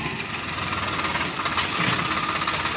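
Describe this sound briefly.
Malkit combine harvester running steadily while cutting wheat.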